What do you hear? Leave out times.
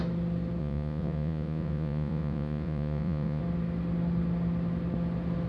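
Steady droning hum of a commercial kitchen range, with its fan running and a high gas flame burning under a pan.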